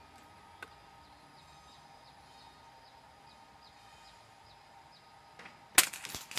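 A single shot from an Uragan PCP air rifle about five and a half seconds in: one sharp report followed by a quick rattle of a few more sharp strokes. Before it there is only faint repeated high chirping in the background.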